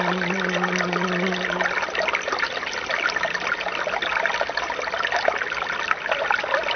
I placed 2 Beyer lavaliers almost in the water of this tiny stream in a peaceful woodland. I cheated a little by placing a Foxes Glacier Mint by the mics to attract the bees. Recorded on a Mix Pre 3.
England, United Kingdom, 4 July 2019